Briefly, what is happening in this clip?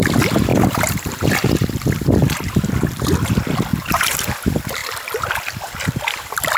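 Water splashing and sloshing as a large fish caught in a cast net thrashes in shallow water.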